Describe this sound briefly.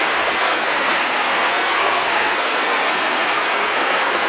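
Steady rushing of a river in high flood, churning through large standing waves.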